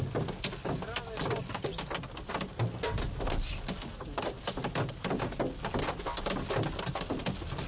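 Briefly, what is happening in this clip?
Heavy storm rain pelting a car's roof and windshield, heard from inside the car as a loud, dense drumming of countless drop impacts.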